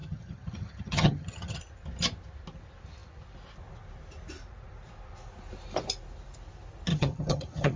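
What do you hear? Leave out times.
Small metal fittings clinking and knocking as the nut is put on and tightened behind a shower mixer.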